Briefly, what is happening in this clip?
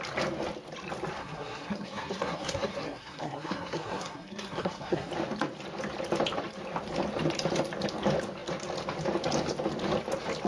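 Black walnuts in their shells swirled around in dirty water in a stainless steel sink with a scrub brush and gloved hands: a continuous dense clatter of nuts knocking against each other and the metal sink, with sloshing water. The knocking is dull because the shells are still coated in black gunk from the hulls.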